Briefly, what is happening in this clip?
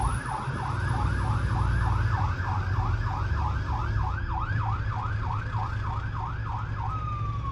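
Fire truck siren heard from inside the cab of a 2006 American LaFrance Eagle tower ladder on an emergency run.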